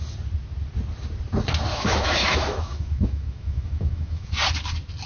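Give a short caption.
Rustling, scraping and knocking of a person moving about and handling things.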